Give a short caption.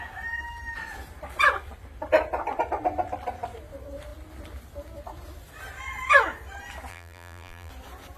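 A flock of Ayam Cemani chickens clucking and calling.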